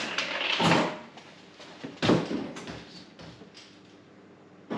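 An under-counter fridge being tilted and shoved into place under a stainless steel bench: heavy scraping and bumping in the first second and again about two seconds in, then a short knock near the end.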